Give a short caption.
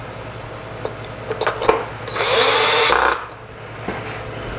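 A 12-volt cordless drill/driver driving screws back into a turntable's chassis.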